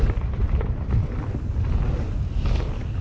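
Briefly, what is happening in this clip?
Mountain bike rolling fast over a dirt and gravel track.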